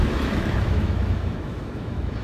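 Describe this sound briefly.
A motor vehicle passes close by.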